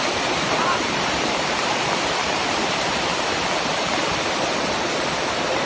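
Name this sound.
waterfall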